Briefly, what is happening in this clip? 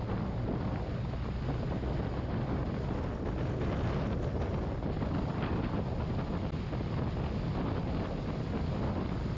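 Steady wind rushing over the microphone of a camera on a moving motorcycle, with engine and road noise underneath.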